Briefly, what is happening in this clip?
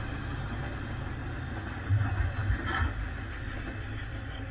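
Union Pacific double-stack intermodal freight train rolling past, its container cars rumbling on the rails with irregular low thumps.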